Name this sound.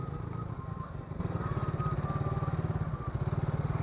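motorcycle engine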